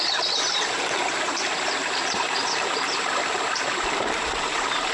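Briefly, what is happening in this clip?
Steady rush of a flowing stream.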